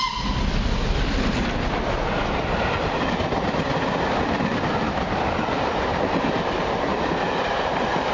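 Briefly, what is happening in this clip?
SR King Arthur class 4-6-0 steam locomotive thundering through at speed.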